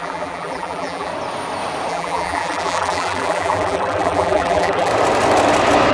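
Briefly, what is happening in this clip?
Class 218 diesel-hydraulic locomotive approaching and passing with its engine running loudly.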